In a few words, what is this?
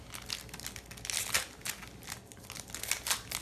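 foil wrapper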